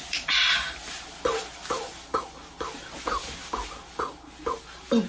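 A woman's voice making short, rhythmic, falling vocal sounds, about two a second, as if humming or beatboxing a beat. A brief rush of noise comes just under half a second in.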